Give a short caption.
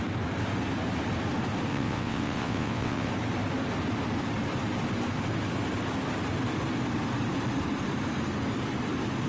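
Freight train of tarpaulin-covered flat wagons rolling past: a steady rumble of wheels on rail.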